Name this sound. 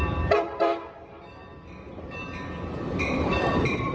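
passenger train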